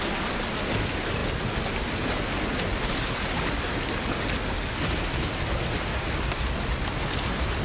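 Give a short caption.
Steady heavy rain falling on water and foliage, with a deep low rumble of thunder underneath and a couple of brief swells.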